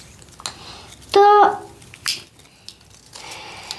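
Paper handling: small clicks and a soft rustle as a boy fiddles with a homemade paper badge. About one and a half seconds in he gives a short, steady-pitched hum, the loudest sound, followed by a sharp click.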